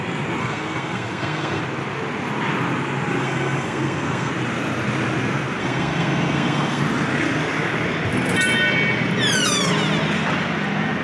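Steady road traffic noise from the street, with a short horn toot about eight seconds in and a quick falling tone just after it.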